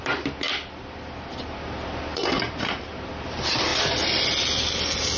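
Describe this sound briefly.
Silicone spatula knocking and scraping in a saucepan of frying ground beef and mushrooms.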